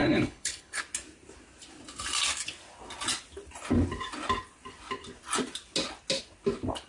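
A metal spoon scraping and clinking inside a metal cooking pot as pumpkin porridge is spooned out, in scattered short strokes with a sharper knock about three and a half seconds in.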